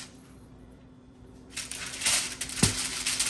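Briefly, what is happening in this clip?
Aluminium foil crinkling as it is pressed and crimped around the rim of a baking pan, in two spells.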